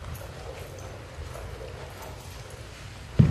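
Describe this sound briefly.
Footsteps of a person and a German Shepherd's claws on a hardwood floor, heard as irregular thumps and sharp taps that come in clusters.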